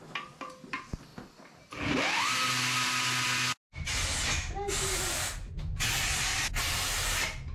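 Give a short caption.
Handheld power grinder relieving the bottom edges of a 2JZ block's cylinder walls to clear the connecting rods of a stroker kit.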